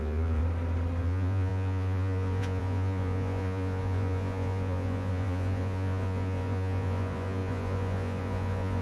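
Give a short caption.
Pontoon boat's outboard motor running underway.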